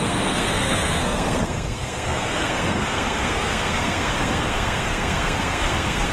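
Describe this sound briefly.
Rushing water and wind on the microphone as a raft runs down a water-park slide.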